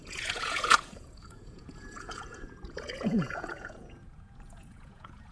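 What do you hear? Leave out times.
Water trickling and lapping.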